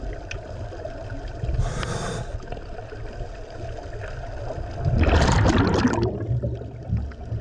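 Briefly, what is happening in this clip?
Scuba regulator breathing underwater.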